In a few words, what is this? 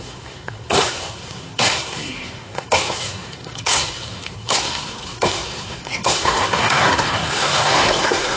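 axe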